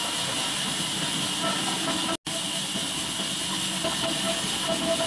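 Band sawmill running between cuts: a steady mechanical hiss and hum with no cutting heard. The sound drops out for an instant about halfway through.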